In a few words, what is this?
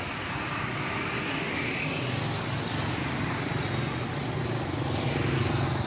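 road traffic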